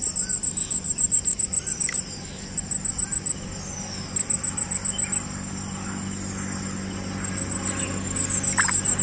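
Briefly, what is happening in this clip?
Insects chirping.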